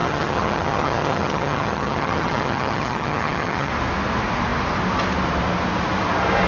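Steady rumble of an approaching diesel-hauled freight train, not yet in sight. It grows louder near the end as a low engine hum comes in with the lead locomotive nearing the crossing.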